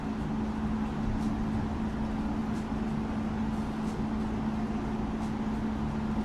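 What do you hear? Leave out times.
Steady machine hum with a constant low tone, with a few faint clicks over it.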